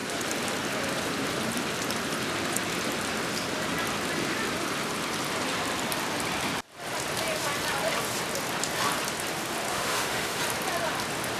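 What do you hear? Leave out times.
Steady rain falling and pattering on the ground and roofs.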